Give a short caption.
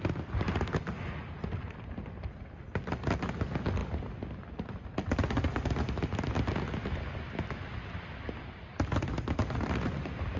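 Large aerial fireworks display: shells bursting in dense, overlapping volleys of booms and crackling.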